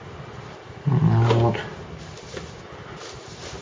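A brief low, voice-like sound lasting under a second, about a second in, followed by a few faint light clicks.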